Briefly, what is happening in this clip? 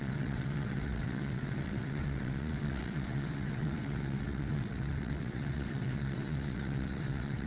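Heavy diesel work vehicle running.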